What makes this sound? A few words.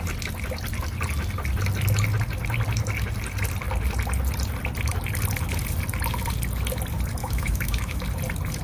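dog panting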